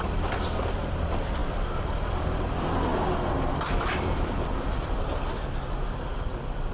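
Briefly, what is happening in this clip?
Riding noise from a Honda Click 125 scooter moving slowly through a traffic jam: a steady low engine hum and rumble, with other vehicles around.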